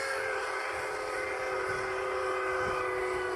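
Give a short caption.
Pere Marquette 1225 steam locomotive's chime whistle blowing a chord of several notes.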